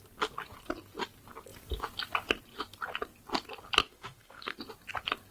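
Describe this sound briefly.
Close-miked eating of crunchy sweets.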